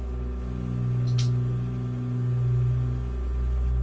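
A steady low droning hum that swells gently a couple of times, with one faint, brief high chirp about one and a half seconds in.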